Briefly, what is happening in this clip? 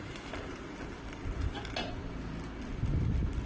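A glass lid set down on a non-stick frying pan: a light clink as it lands.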